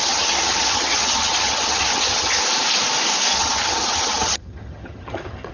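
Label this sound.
running water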